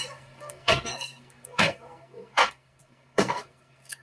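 A series of sharp knocks, about one a second, each with a short ringing tail, over a faint steady low hum.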